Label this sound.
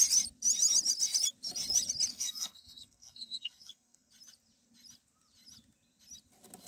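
bird chicks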